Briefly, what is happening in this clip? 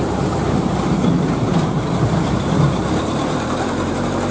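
Light cab-over truck's diesel engine running loudly as the truck drives close on a dirt road, with tyre and road noise.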